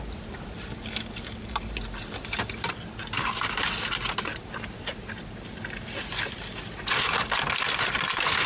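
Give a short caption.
Crinkling of a foil burrito wrapper and soft eating sounds.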